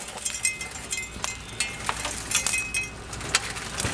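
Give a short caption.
Scattered metallic clinks and clatter of hand tools and hardware against the rusted frame and fuel-tank mounts under a pickup.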